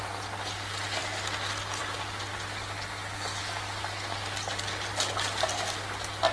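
Rice-flour and bottle gourd fritters sizzling in hot oil: a steady crackling fry, with a few sharper pops in the last couple of seconds.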